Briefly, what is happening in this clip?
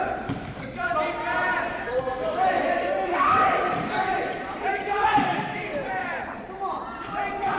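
Live basketball game on a hardwood gym floor: a ball bouncing, many short squeaks from sneakers, and shouts from players and spectators, all echoing in a large gym.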